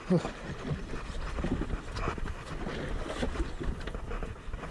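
Wind buffeting the microphone over the sound of the sea against a small boat, with one short cry about a third of a second in.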